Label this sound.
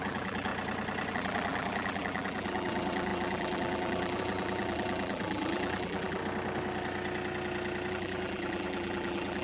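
tractor engine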